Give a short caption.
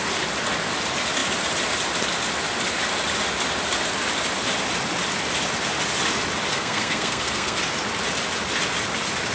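Hail and heavy rain falling together: a steady, dense hiss of countless small impacts.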